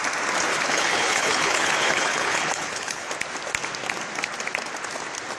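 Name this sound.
applause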